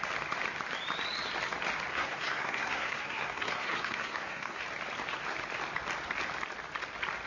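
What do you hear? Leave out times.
Audience applauding, many hands clapping steadily and without a break.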